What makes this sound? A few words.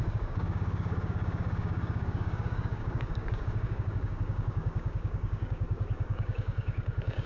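motorcycle engine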